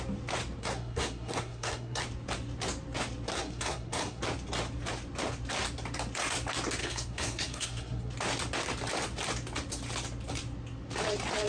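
A roomful of children clapping and patting their laps together in a steady rhythm, about four beats a second, following a clap-and-lap body-percussion pattern, with two brief pauses near the end.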